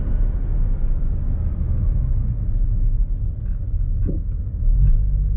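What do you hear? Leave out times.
The S85 V10 engine of a 2006 BMW M5 running at low revs, around 2000 rpm, while the car is driven gently in third gear, heard from inside the cabin as a steady low rumble. The pitch drifts slowly up and down a little.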